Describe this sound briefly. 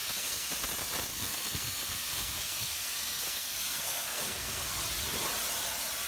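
DOFF superheated steam cleaner lance jetting steam onto brickwork: a loud, steady hiss.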